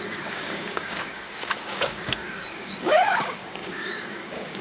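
Short high chirps, like birds calling, sound several times, with one louder rising call about three seconds in, over scattered clicks and rustles from gear being handled.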